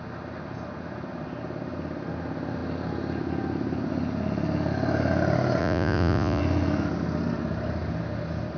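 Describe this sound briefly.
A motor vehicle passing close by in city traffic.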